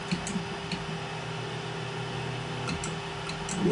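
Creality Ender 3D printer running its automatic bed levelling: a low stepper-motor hum with a few light ticks as the print head and bed move. Near the end a stepper whine rises in pitch as an axis speeds up for a travel move.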